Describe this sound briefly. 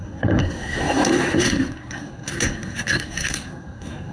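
Thin rattan strips scraping and rustling against one another and against a bamboo tube as a strand is inserted under the wraps and pulled through.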